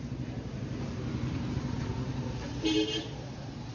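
Steady low traffic rumble, with one short vehicle horn toot about three seconds in.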